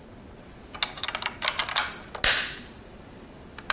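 Hard plastic parts of a Playmobil toy spaceship clicking as it is handled: a quick run of small clicks, then one loud, sharp snap about halfway through with a short fading tail. One more single click comes near the end.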